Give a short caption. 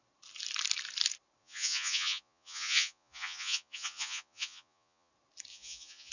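Repeated short scrapes of a metal spatula and a cotton swab working leftover makeup out of a divided palette pan.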